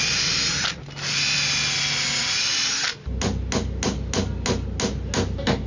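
Cordless drill boring a pilot hole into a hardwood strip, in two runs with a short stop about half a second in. Then, from about two and a half seconds in, a hammer taps a nail into the glued wood strips with quick, even light blows, about four or five a second.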